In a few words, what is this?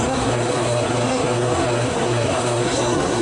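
machine hum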